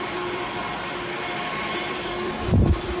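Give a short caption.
Cooling fans of HPE ProLiant DL580 Gen9 rack servers running under test: a steady whir with several constant humming tones.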